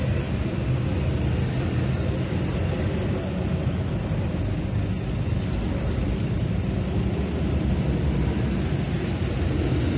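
Steady low engine and road rumble heard from inside a car creeping along in slow motorway traffic. A voice comes in near the end.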